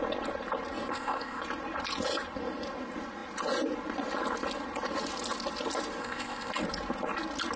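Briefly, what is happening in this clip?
Close-up eating sounds: wet chewing and biting into braised pork belly and thick noodles, with a scatter of small sharp clicks and several louder wet smacks.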